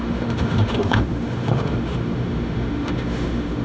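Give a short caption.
Scattered small clicks and taps of hands handling a plastic toy doll and its parts.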